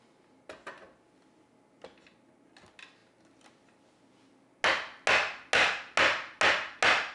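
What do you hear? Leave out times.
Rubber mallet striking a white-painted wooden furniture frame, tapping dowel joints together.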